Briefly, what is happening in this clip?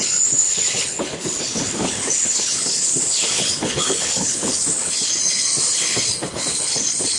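A freight train of Koki container flat wagons rolls past close by, its steel wheels clacking over the rail joints in irregular knocks. A high-pitched squeal from the wheels carries on over the rumble.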